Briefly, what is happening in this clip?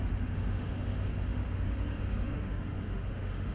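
Steady, loud low rumble with a faint hum, like machinery or an engine running.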